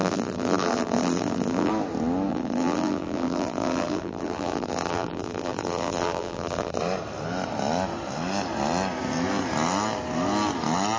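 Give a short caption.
Engine of a large radio-controlled aerobatic airplane, revving and easing off through continuous manoeuvres, its pitch swooping up and down again and again as it passes and turns.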